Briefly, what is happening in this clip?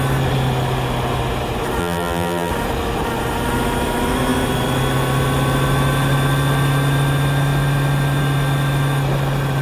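Kawasaki Z900's inline-four engine running under way, a steady stack of engine tones.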